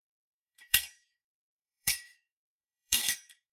Sound effects > Objects / House appliances
collection of custom fencing sword like sounds inspired by tmnt 2012 or from hollywood edge. recorded from silver cleaver knife hitting various knives but lightily on the far end of the cleaver knife.